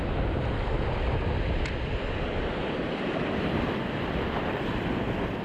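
Sea surf washing on the shore, with wind buffeting the microphone in a low rumble.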